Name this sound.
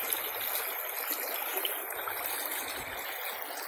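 stream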